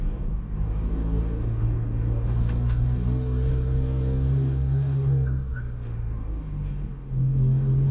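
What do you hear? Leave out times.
Honda Civic engine with a loud exhaust, heard from inside the cabin, running under load with a deep drone that sounds like a tractor.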